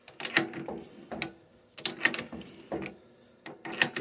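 Titanium-nitride threading die cutting a 5/16-18 thread on a rod, worked by hand in short turns with a small crescent wrench: metallic scraping and clicking in three bursts about a second long, with short pauses between them. The cut is going easily.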